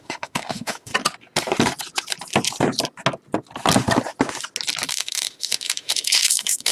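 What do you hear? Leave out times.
Plastic wrapping on a box of baseball cards being torn and crinkled open.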